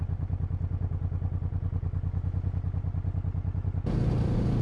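Honda Transalp XL700V's V-twin engine running at low revs with an even, steady pulse as the bike rolls slowly, picked up by a helmet microphone. About four seconds in the sound changes abruptly to a louder, fuller mix of engine and rushing air.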